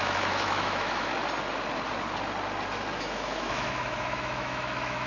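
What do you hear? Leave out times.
Tractor engine running steadily as it drives a manure spreader across a field.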